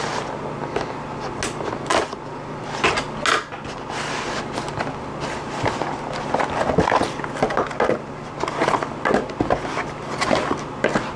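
Cardboard trading-card boxes being handled: a hobby box opened and its mini boxes lifted out and set down on a wooden desk, a series of irregular taps, knocks and scrapes.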